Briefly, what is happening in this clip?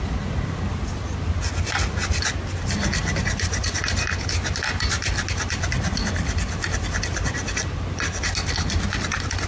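Quick, scratchy scrubbing and rubbing on the parts of a Beretta 92FS pistol as the grime is cleaned off.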